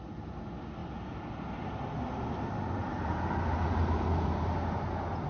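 A road vehicle driving past, its engine and tyre noise building to a peak about three and a half seconds in, then fading away.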